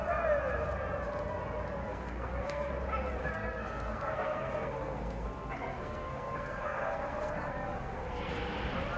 Stallarna, Gällivare, Suède - Ambiance ville Laponie suédoise Nord GALLIVÄRE
P@ysage Sonore NORD SWEDEN, LAPLAND. Meute de chiens puis passage a niveau tinte se baisse et passage train de marchandise!